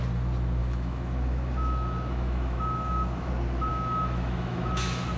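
Avant compact loader's engine running steadily under load, with its reversing alarm beeping about once a second from about one and a half seconds in. A short loud hiss comes about four and a half seconds in.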